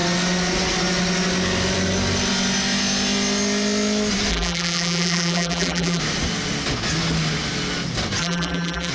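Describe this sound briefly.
Race pickup truck's engine heard from inside the cab at racing speed, the revs climbing steadily through each gear and dropping sharply at gear changes and lifts off the throttle, several times over.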